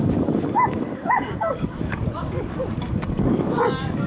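Soccer match sound with wind on the microphone, a few short shouts from players, and several sharp knocks of a ball being kicked.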